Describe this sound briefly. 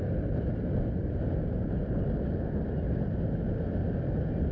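Bajaj Pulsar 200NS single-cylinder engine running at road speed under steady wind rush over the microphone.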